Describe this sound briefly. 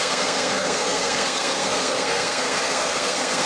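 US Marine Corps AV-8B Harrier jump jet's Pegasus turbofan, loud and steady as the jet hovers.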